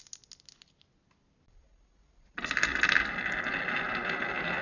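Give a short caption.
Many marbles rolling down the grooves of a carved wooden zigzag marble-run slope, a steady dense rolling clatter.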